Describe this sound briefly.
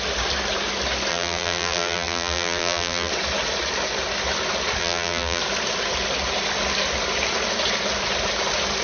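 Water running steadily in a continuous flow during a pond water change.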